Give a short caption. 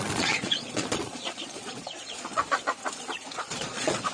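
Domestic chickens.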